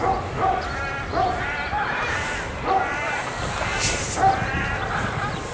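A string of short pitched animal calls, one or two a second, over outdoor background noise.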